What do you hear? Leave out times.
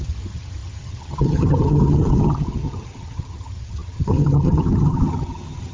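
A scuba diver breathing underwater.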